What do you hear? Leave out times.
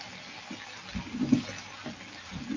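Silicone spatula stirring and turning julienned chayote in a pan, soft scrapes and shuffles with a faint sizzle.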